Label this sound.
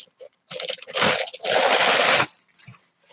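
plastic bag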